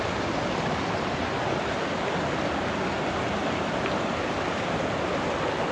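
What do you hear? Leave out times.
Shallow mountain stream running over rocks: a steady rushing of water.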